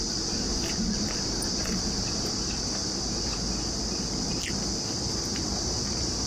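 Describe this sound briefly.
A steady, high-pitched insect chorus of crickets.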